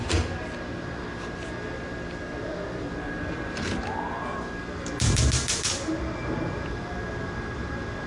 Sound effects > Other mechanisms, engines, machines
FIREGas gas stove light up MPA FCS2
Gas stove lighting up
FIRE, STOVE, GAS